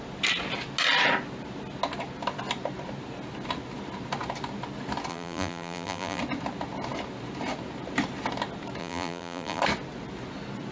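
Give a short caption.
Metal tweezers and fingers working inside an old folding camera's metal body, making irregular small clicks, taps and clinks.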